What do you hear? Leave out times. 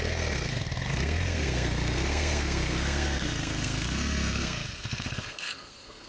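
Blata 125 enduro bike's engine revving up and down in low-speed bursts as it claws along a muddy creek bed, with water splashing under the front wheel.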